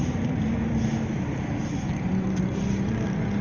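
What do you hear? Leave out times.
Steady low rumble of engines and road traffic.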